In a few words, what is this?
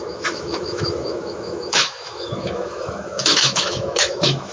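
air rifle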